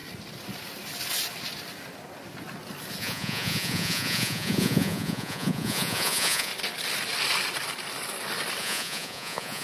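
Skis scraping and hissing over packed snow through mogul turns, in swells that are loudest through the middle.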